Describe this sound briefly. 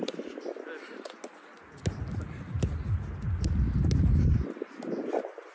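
Soccer balls being passed back and forth on artificial turf: repeated sharp thuds of boot striking ball. A low rumble of wind on the microphone comes and goes in several stretches.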